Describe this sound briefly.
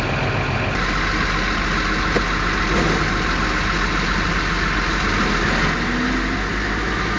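Heavy farm machinery engines running steadily, heard in several short clips that cut abruptly from one to the next.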